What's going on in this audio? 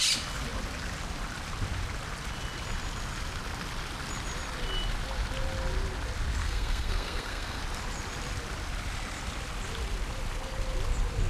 collab-20220426 ParcGuineuetaPlacaCentral Birds Water Dogs Kids Nice Complex
Urban Ambience Recording in collab with La Guineueta High School, Barcelona, April-May 2022. Using a Zoom H-1 Recorder.
Water, Kids, Dogs